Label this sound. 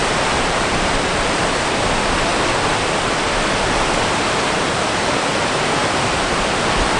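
stream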